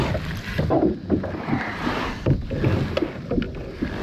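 Irregular knocks, clacks and rustles of a landed bass, landing net and fishing gear being handled against a plastic kayak's hull.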